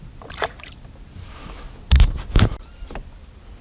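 Two knocks against a kayak about half a second apart, after a few lighter clicks, as the angler handles his catch and tackle in the boat.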